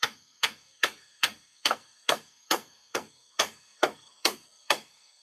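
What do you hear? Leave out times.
Hammer driving nails into wooden boards: two blows, a short pause.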